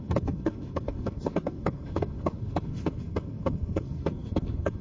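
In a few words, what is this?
tapping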